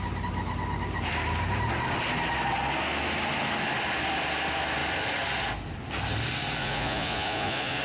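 Land Rover Discovery engine revving under load as the 4x4 crawls over boulders, with a loud rushing hiss from about a second in. The sound dips briefly about six seconds in, then the revs climb again.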